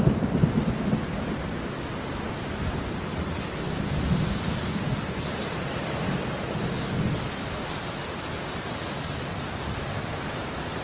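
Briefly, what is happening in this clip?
Heavy rain and rushing floodwater.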